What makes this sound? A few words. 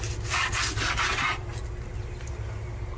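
knife cutting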